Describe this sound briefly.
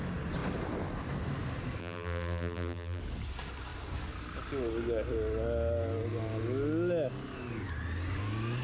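Suzuki Bandit 600's inline-four engine pulling up through the revs and easing off again as the motorcycle rides along, with wind noise on the microphone.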